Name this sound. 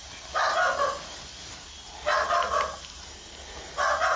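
dog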